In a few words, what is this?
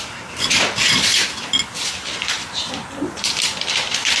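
hands handling food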